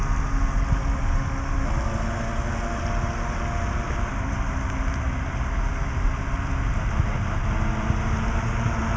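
Battery-powered electric motor of a Syma Double Horse 7000 RC speed boat running at speed, its steady whine shifting pitch about one and a half seconds in, over a heavy low rumble.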